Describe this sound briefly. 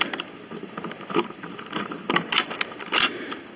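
Plastic Lego bricks and wheels clicking and rattling as a hand-built Lego launcher is loaded and handled, with scattered sharp clicks.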